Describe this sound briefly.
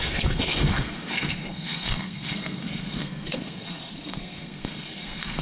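Close handling noise from a baitcasting rod and reel.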